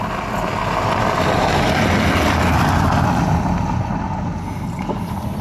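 A vehicle passing by on a gravel road: tyre and engine noise swelling up, peaking about halfway through, then fading away.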